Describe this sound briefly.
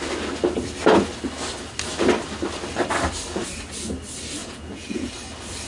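Handling noise from gloved hands on a Sigma 15mm fisheye lens mounted on a Canon DSLR: scattered small clicks and knocks.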